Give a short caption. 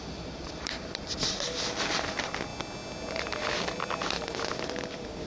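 Handling noise from a handheld phone camera: a few sharp clicks and taps.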